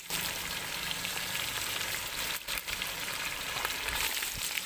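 Fish frying in hot oil in a large aluminium karahi, a steady sizzle.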